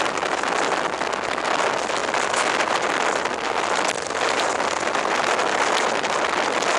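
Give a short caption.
Motorboat running at speed in through the surf toward the beach, with the water rushing past the hull and wind buffeting the microphone into a steady, loud roar of noise.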